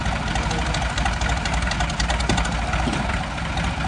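Diesel tractor engines of a New Holland 3630 and a Sonalika 750 running steadily with a fast, even clatter, as the two tractors pull against each other in a tug-of-war.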